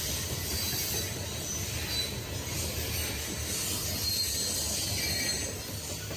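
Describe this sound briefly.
CSX coal train's open-top coal cars rolling past: a steady low rumble of steel wheels on rail, with thin high wheel squeal coming and going.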